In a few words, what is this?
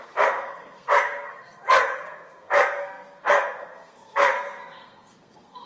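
dog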